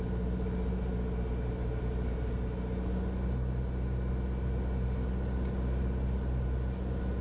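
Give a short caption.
Single-engine Grumman Tiger in flight, heard from inside the cabin: its 180 hp four-cylinder Lycoming engine and propeller droning steadily.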